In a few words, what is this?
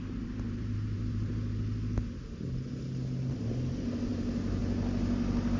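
truck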